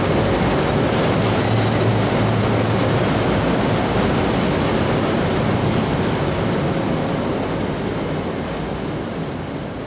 Cervecería Quilmes - Caminata por la Fábrica 1
Caminando por la fábrica de cerveza Quilmes (1).
19 October, 15:00